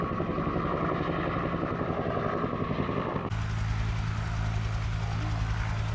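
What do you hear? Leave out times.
Bell UH-1 'Huey' helicopter flying overhead.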